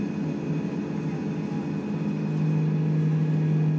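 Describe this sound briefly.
Engine and drivetrain of a CNG-powered Scania L94UB city bus, heard from inside the passenger cabin as it drives. The engine drones steadily.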